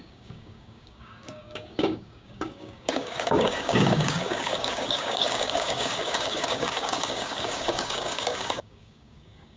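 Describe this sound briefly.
Chickens clucking and calling, with a drawn-out call early on and scattered clicks and ticks.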